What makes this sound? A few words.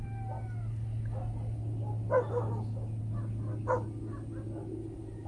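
dog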